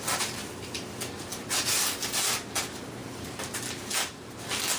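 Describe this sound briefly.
Gift wrapping paper being torn and crumpled by hand, in irregular crinkling rustles.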